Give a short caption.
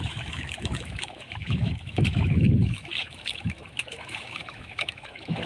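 Sea water splashing and trickling against a small wooden paddle boat as it is paddled along.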